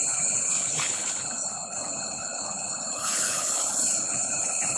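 Steady, high-pitched chorus of night insects, a constant shrill drone over a faint outdoor hiss, with one faint tick about a second in.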